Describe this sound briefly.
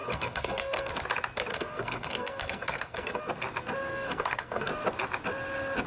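Canon TypeStar 220 thermal typewriter typing in character print mode: a fast, steady run of key clicks, each character printed at once with a short buzz from the print head's motor.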